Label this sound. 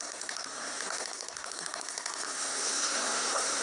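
knife whittling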